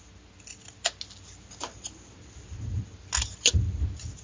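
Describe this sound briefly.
Small craft scissors snipping around a small paper cut-out.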